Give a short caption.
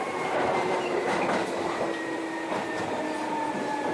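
Keio 7000 series chopper-controlled electric train running, heard from inside the car. Its motor whine falls slowly in pitch as the train slows.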